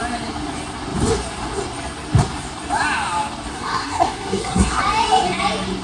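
Children's voices in a large gymnastics hall, with a few deep thuds of children bouncing and landing on a trampoline tumble track.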